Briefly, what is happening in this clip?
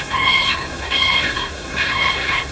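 Common cranes calling.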